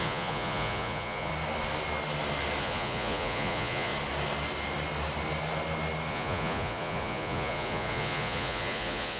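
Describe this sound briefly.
De Havilland Canada DHC-6 Twin Otter's two turboprop engines as the ski-equipped plane lands.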